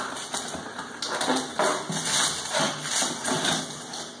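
Cardboard box being opened by hand: tape pulled loose and the top flaps lifted, giving a string of sharp scrapes and rustles, the loudest a little under two seconds in.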